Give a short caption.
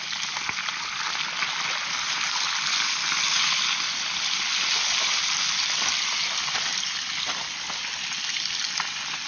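Bluegill frying in hot oil in a skillet over a wood fire.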